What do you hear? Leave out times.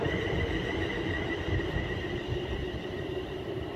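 London Northwestern Railway Class 350 Desiro electric multiple unit passing through at speed: a steady rush of wheels on rail.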